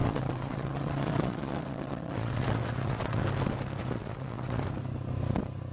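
Motorcycle engine running steadily while riding along a road, with scattered clicks and rattles over the hum.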